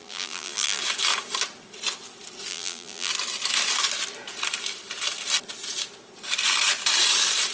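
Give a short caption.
Plastic cling film crinkling and crackling as it is pulled and pressed tightly around a sandwich by hand.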